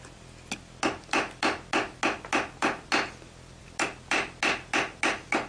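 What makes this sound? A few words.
hammer on anvil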